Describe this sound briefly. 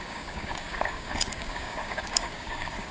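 Norco Sasquatch fat bike rolling over a leaf-covered dirt trail: a steady low rumble of tyres and wind on the microphone. About five sharp clicks and knocks from the bike are scattered through it.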